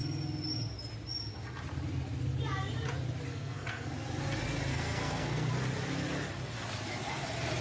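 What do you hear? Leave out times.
Flour-mill (chakki) machinery running with a steady low drone, with people talking over it.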